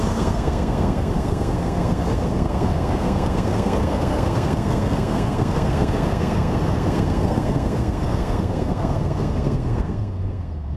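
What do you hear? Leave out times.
Honda CRX rally car's engine run hard at high revs, over heavy wind and road noise.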